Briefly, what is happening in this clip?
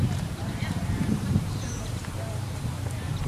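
A horse's hooves cantering on a sand arena: dull, uneven hoofbeats.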